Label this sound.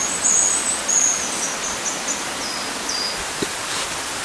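insect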